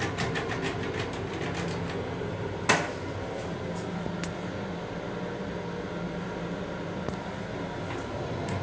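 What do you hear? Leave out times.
Stainless-steel toilet on a Long Island Rail Road M7 railcar flushing.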